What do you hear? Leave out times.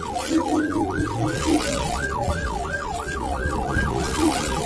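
Emergency vehicle siren in a fast yelp.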